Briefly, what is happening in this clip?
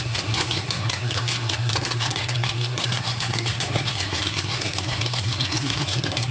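Austin gasser hot rod's engine idling loudly and steadily, an even, rapid exhaust beat with no revving, as the car creeps forward at walking pace.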